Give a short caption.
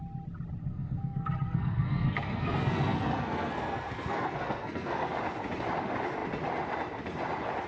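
Passenger train, the Sawunggalih, hauled by a diesel locomotive, rumbling up and passing at speed.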